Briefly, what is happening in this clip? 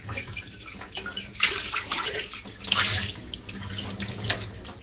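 Tap water running into a stainless steel sink as glass jars are rinsed and swirled by hand, with small clinks of glass.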